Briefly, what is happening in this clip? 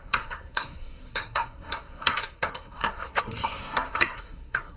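Hand tools working on metal: irregular clicks and clinks as a nut is turned on a threaded stud.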